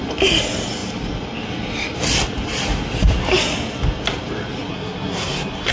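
Ice cream scoop scraping and digging into hard ice cream in a plastic tub, with scattered knocks of the scoop against the tub and one louder thump about three seconds in.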